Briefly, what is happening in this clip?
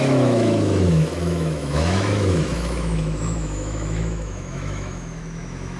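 Modified off-road 4x4 truck engine revving up and down again and again as it works over rough trail.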